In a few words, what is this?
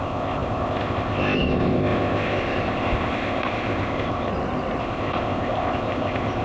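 outboard motor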